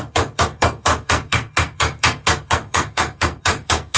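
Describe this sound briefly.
Hammer riveting copper rivets through the planking of a wooden dory hull.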